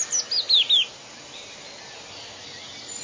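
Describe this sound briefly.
Several wild birds calling over a steady background hiss.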